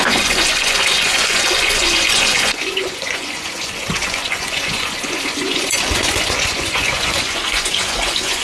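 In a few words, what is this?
frying pan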